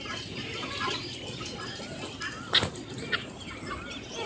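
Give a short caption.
Many birds chirping and calling together in quick, overlapping short notes.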